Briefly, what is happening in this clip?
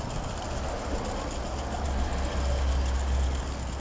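Hard-shell suitcase's wheels rolling over brick paving: a steady rumble with many small clicks.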